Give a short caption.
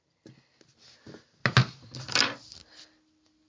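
Soft squishy clicks of a finger poking slime.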